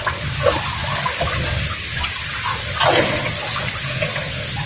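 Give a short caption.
Cow drinking a feed-and-water mix from a basin.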